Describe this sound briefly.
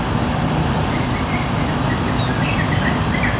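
Outdoor yard ambience: a steady background hiss and faint low hum, with scattered short bird chirps.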